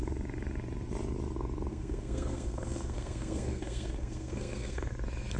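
Tabby kitten purring steadily and softly.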